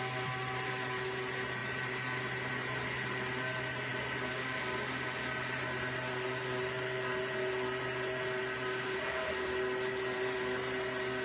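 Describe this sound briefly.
AOKE DCZ70 CNC flatbed cutting machine running as its cutting head travels over the board: a steady mechanical whir and hum with several constant tones over a hiss.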